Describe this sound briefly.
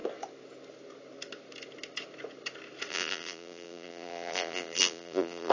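Scattered light clicks and scrapes of small metal parts and tools being handled while a metal part of the sight is worked at by hand.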